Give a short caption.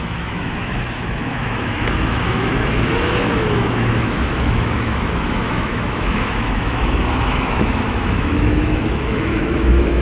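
City street traffic: a steady low rumble of road vehicles, with cars and buses running and passing on the road alongside.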